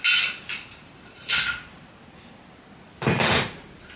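Handling noises as an Obon lantern and its stand are taken down and packed into boxes: a few short, crisp clattering rustles, the fullest and deepest, with a thump, about three seconds in.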